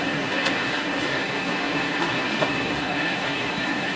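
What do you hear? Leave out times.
Alstom Citadis Dualis tram standing at the platform, its onboard electrical equipment giving a steady hum of several held tones, with a few light clicks.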